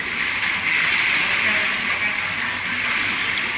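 Swimming-pool water splashing and sloshing steadily, with faint voices in the background.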